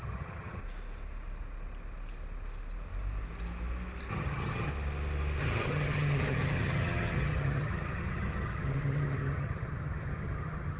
Montreal: Parc Lahaie - Parc Lahaie
equipment used: Edirol R-09HR
after a bike ride